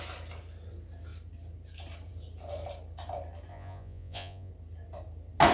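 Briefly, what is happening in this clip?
Custard being poured from a glass bowl into a steel saucepan while a rubber spatula scrapes the bowl out, making faint soft scrapes and taps.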